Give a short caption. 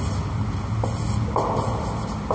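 Marker writing on a whiteboard: a string of short, squeaky strokes, irregularly spaced, over a steady low hum.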